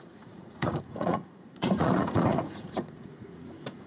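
A plastic wheeled trash can being handled: two sharp knocks about a second apart, each followed by scraping and rustling.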